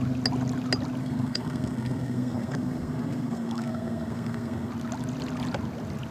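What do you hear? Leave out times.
Electric trolling motor pushing a kayak, running with a steady hum over the wash of water along the hull.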